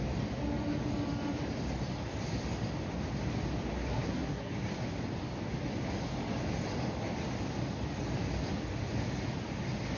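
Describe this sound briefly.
Freight train hauled by a WAG9HC electric locomotive passing close by: a loud, steady rumble and clatter of its wheels and wagons on the rails.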